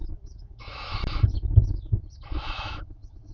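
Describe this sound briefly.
Barn owl chicks' hissing begging calls.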